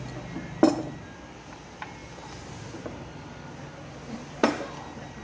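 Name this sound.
dishes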